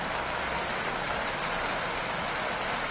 Burjasot, Valencia, España - Plaza. fuente. niños
Plaza, fuente, niños
Burjassot, Valencia, Spain, 19 April 2015, ~13:00